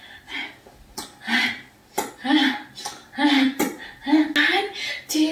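Short wordless vocal sounds, roughly one a second, each a brief voiced syllable, several set off by a sharp click.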